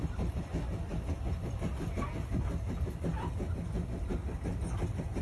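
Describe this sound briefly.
Case steam traction engine working under heavy load, pulling a 44-bottom gang plough: a steady low running sound with a fast, even beat.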